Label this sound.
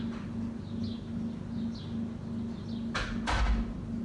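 handling noise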